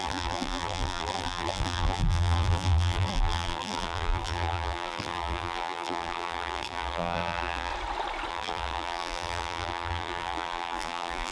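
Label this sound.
hand saw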